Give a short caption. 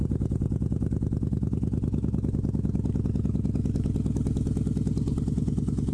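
Yamaha V-Max 1200 V4 motorcycle engine idling with a steady purr through an aftermarket carbon-fibre slip-on muffler.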